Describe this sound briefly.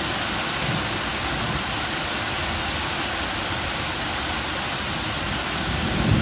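Heavy rain falling steadily on trees, with low rolls of thunder.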